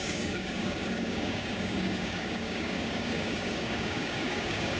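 Model diesel locomotive hauling tank wagons along a model railway layout: a steady running noise over exhibition-hall background noise.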